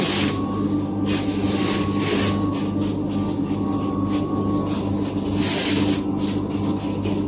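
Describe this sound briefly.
A spoon scraping and pressing buttered digestive-biscuit crumbs into a round metal cake tin: a few short scrapes.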